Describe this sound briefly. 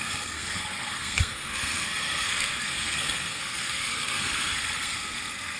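Skis sliding over groomed snow, a steady hiss.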